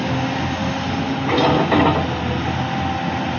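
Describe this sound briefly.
LiuGong 939E crawler excavator's diesel engine and hydraulics running under load as the boom, arm and bucket move, with a steady whine.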